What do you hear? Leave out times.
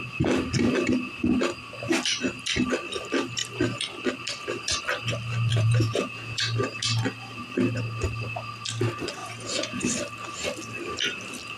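Close-miked eating sounds: chewing and mouth noises with many irregular small clicks and squishes as fingers mix rice and pork curry on a steel plate. A faint steady high whine sits underneath.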